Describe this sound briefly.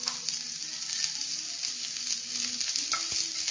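Sliced onions and garlic sizzling in a large aluminium wok, with a wooden spatula scraping and knocking against the pan as they are stirred.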